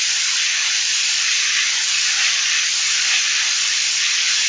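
Compressed-air paint spray gun spraying paint: a steady, even hiss of air and atomised paint. It is a test spray onto a card to check the pattern after the paint feed has been opened up.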